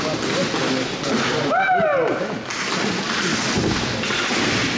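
Hockey game in play: the steady scrape of skating with sharp clacks of sticks and puck, players' voices in the background, and a falling shout about two seconds in.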